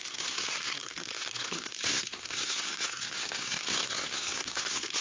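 Thin clear plastic bag crinkling and rustling as hands work it open to unwrap a small part, with a couple of sharper crackles, about one and a half seconds in and again about three and a half seconds in.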